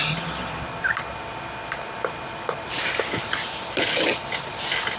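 A quick breath in at the start, then a scattering of about seven faint, sharp clicks of a computer mouse, spaced irregularly, with a soft hiss in the middle.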